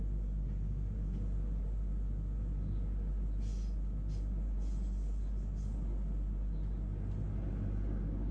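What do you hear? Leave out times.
A Sydney Trains Millennium electric multiple unit running along the track, heard from inside the driver's cab.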